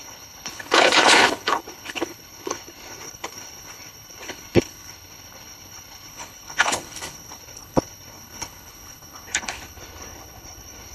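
A bundle of split bamboo slats clattering as it is set down about a second in, followed by a couple of single light knocks of bamboo on bamboo. Under it a steady high-pitched insect buzz.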